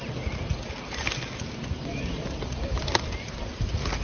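Plastic cling film crinkling, with a few sharp crackles, as it is rolled and twisted tight around a log of beef and filling. Faint bird chirps behind it.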